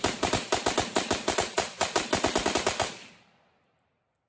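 Suppressed 5.56 AR-15 short-barrelled rifle with an Adams Arms P2 7.5-inch piston upper, a SilencerCo Saker K suppressor and a Franklin Armory AR-C1 binary trigger, firing a fast, even string of shots at about eight a second. The binary trigger fires once on the pull and once on the release. The string stops about three seconds in and the report fades away.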